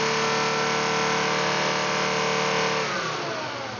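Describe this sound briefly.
2005 Volvo V50's 2.4-litre non-turbo inline five-cylinder engine catches and runs at a fast idle.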